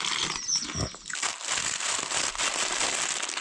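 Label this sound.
plastic packet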